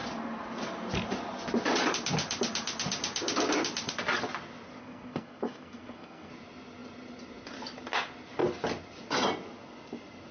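Gas stove burner's piezo igniter clicking rapidly, about nine clicks a second for a little over two seconds, as the burner is lit. A few separate sharp knocks follow later.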